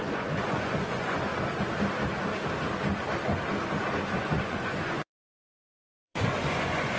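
Bucket-wheel sand washing machine running: wet sand and water pouring and splashing off the turning buckets over a steady machinery rumble. The sound cuts out completely for about a second a little past the middle, then resumes.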